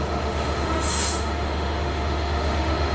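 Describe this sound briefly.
Class 66 diesel-electric freight locomotive, with its two-stroke V12 engine, hauling a long train of hopper wagons past.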